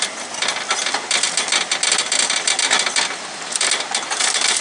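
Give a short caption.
Hamster gnawing on the metal wire bars of its cage: rapid, irregular clicking and rattling of teeth on the bars.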